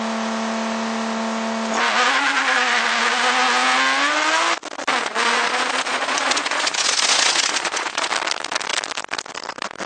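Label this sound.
car engine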